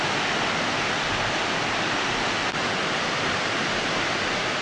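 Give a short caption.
Wentworth Falls, a waterfall cascading down tiers of rock, giving a steady, even rush of water.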